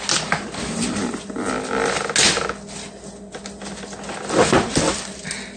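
Cardboard appliance box being opened by hand: flaps pulled up and handled, with a few scrapes and knocks, the loudest a little under five seconds in.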